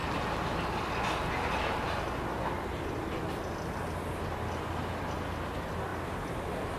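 A steady, low mechanical hum and rumble outdoors, even and unbroken.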